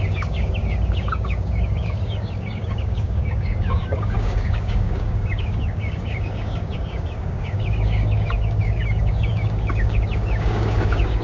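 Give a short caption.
A flock of young pullets clucking and peeping as they are hand-fed, many short calls overlapping.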